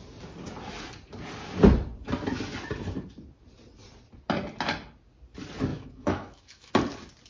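Cardboard box and plastic parts being handled while unpacking: rustling and scraping, with a sharp thump about one and a half seconds in, then a string of short knocks and rustles as green plastic parts are lifted out and set down on the floor.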